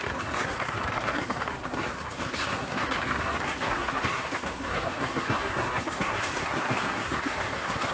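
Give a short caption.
Passenger train running along the track, heard from an open coach doorway: a steady rattling rumble of wheels on rail with rushing air.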